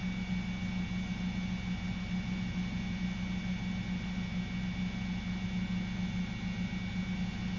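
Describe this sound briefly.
Steady drone of a helicopter's engine and rotors, heard from inside the cabin: an even low hum with a steady high whine above it.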